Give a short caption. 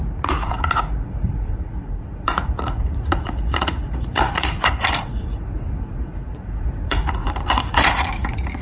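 Clusters of sharp plastic clicks and rattles, several times over, from a T-fal handheld electric lint remover being handled: its lint-catcher compartment pulled off and snapped back on.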